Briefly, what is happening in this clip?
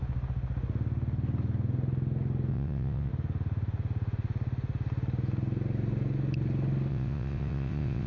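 Motorcycle engine running as the bike rides slowly, heard close from a camera mounted on the bike. Its pitch drops and rises several times as the throttle changes, under a steady hiss of wind and road noise.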